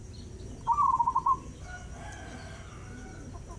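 Caged zebra dove (perkutut) singing one fast-tempo cooing phrase about half a second in: an opening note followed by a quick run of short, clipped coos, lasting under a second. Faint calls from other birds follow in the background.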